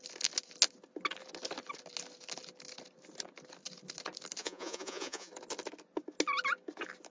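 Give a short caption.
Paper crackling and tearing as the perforated side strips of a PIN mailer are torn off, with several short squeaks in between.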